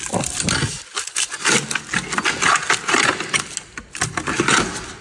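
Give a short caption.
Quick, irregular metallic clattering and rattling in short runs, like loose metal parts being handled.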